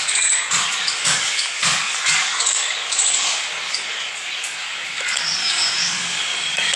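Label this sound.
birds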